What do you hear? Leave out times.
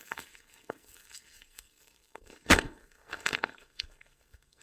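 Starch-coated soap crunching as it is cut and crushed: scattered dry crackles.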